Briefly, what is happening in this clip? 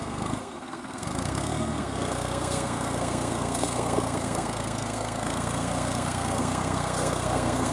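Diesel farm tractor engine working hard as it hauls a heavily loaded sugarcane trailer through mud, getting steadily louder as it approaches.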